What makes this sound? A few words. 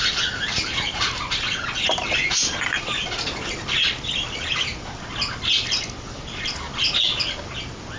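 rustling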